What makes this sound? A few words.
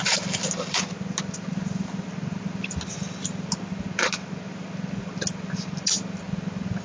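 snack bag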